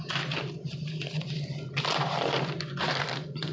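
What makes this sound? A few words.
paper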